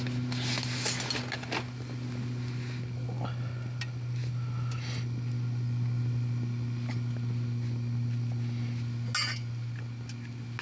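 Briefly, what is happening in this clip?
Camp cookware and utensils clinking and knocking while being handled.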